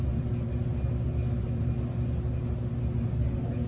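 Steady low machine rumble with a constant hum, unchanging throughout.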